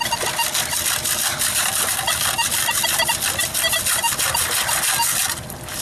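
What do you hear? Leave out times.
Nokta Makro Legend metal detector giving many short, scattered beeps as its coil sweeps through shallow saltwater, over a dense crackle of moving water.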